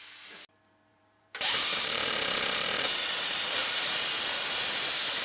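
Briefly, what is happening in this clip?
Air plasma cutter (LGK-63IGBT) cutting steel plate.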